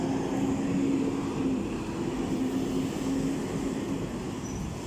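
A large motor vehicle passing on the road, its engine giving a steady low hum over a broad rumble. It builds to its loudest around a second in and eases off toward the end.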